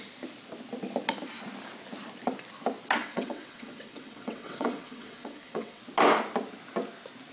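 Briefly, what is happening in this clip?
Plastic Weebles wobble toys tapping and knocking against a wooden tabletop as a toddler handles and pushes them.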